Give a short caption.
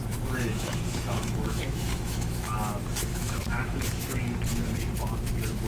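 Baseball trading cards being handled and flipped through by hand.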